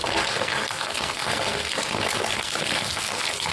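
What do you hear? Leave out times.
Fresh wet anchovies frying in hot cooking oil.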